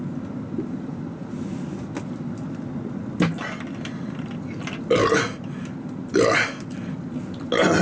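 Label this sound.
human throat sounds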